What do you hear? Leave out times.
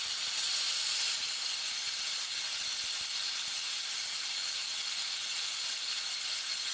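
Compressed air hissing loudly and steadily out of an opened valve on a compressor's receiver tank, with a faint high whistle in it: the tank is being bled down and its pressure is falling.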